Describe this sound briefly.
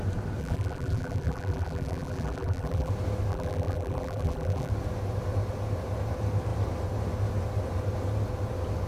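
Solar-powered boat under way.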